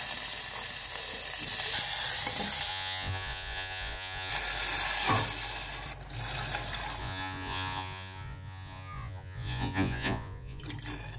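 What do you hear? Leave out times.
A hot tempering of oil, cumin, dried red chillies and curry leaves sizzling in a steel pot and stirred with a steel ladle.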